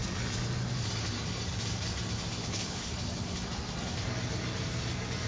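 Stick welding on steel square tubing: a steady crackling hiss from the arc of a Lincoln 225 welder, with a low hum underneath.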